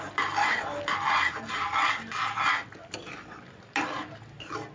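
Metal slotted ladle stirring and scraping thick semolina halwa around an aluminium kadai, in regular strokes about two a second. About halfway through the stirring goes quieter, and a couple of sharp knocks of metal follow.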